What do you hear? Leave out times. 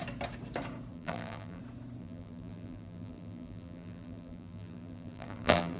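Silicone spatula knocking and scraping against the cookware in about five short bursts of clicks and knocks as sauced chicken pieces are spooned onto a dish of rice and vegetables, over a steady low hum.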